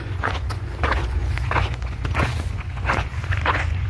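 Footsteps on loose stone ballast at a steady walking pace, about six steps.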